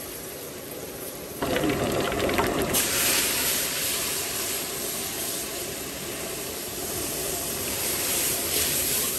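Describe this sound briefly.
Minced garlic frying in hot oil in a large pot, sizzling steadily.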